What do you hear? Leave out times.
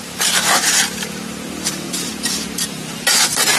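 Irregular bursts of scraping and clinking from hand work on hard material.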